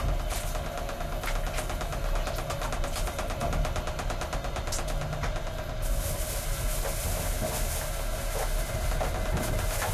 train, toilet, wash, Moscow to Voronezh
WC (toilet) interior washing sounds
rail, rail-road, railroad, railway, train, wagon